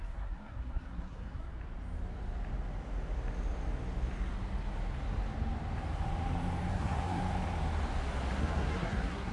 Gitschiner Staße/ Lindenstraße, Berlin, Deutschland - everyday life along gitschner street
the audible pedestrian traffic light signal beat keeps the space under the subway in the crossing area together.